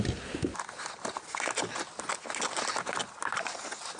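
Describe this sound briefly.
Utility knife and gloved hands cutting and peeling the outer sheathing off a car wiring harness.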